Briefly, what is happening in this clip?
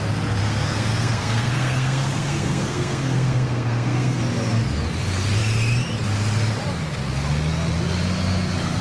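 Off-road 4x4 engines revving hard while driving through deep mud, the engine pitch rising and falling with the throttle.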